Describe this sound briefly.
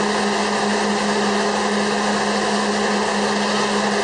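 A steady machine-like hum with a constant low tone over an even hiss, unchanging throughout.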